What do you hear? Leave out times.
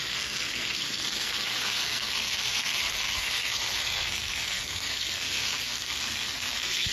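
Breaded chicken drumsticks frying in hot oil in a skillet, a steady even sizzle.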